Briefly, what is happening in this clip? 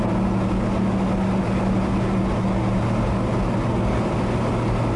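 A vehicle driving at a steady speed: a constant engine drone with a low, even hum over road noise.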